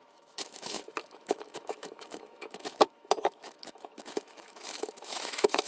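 Chopped chicken being cleared off a wooden cutting board, with scattered light knocks and clicks, then a plastic zip-top bag crinkling as it is handled near the end.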